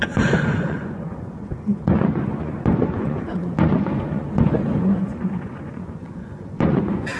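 Fireworks display: aerial shells bursting overhead, about seven sharp bangs at irregular intervals, with a low rumble between them.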